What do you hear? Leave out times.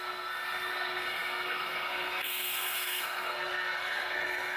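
Wood CNC router spindle cutting curved plywood chair parts: a loud, steady, high-pitched whine with the rasp of the cut.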